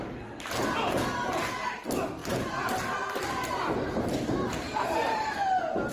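Several thuds from wrestlers' blows and bodies hitting the ring, over a crowd shouting and calling out.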